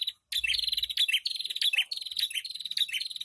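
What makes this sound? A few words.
prenjak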